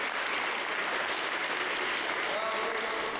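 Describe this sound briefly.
An audience clapping, starting abruptly and holding dense and steady.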